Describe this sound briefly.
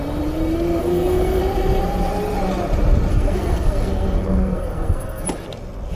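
Small electric motor whining.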